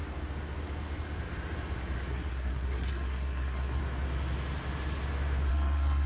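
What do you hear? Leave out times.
Diesel locomotive approaching slowly.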